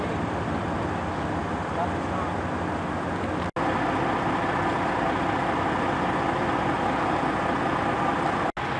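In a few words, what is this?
traffic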